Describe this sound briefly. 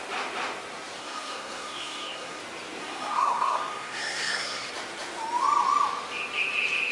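Several birds calling.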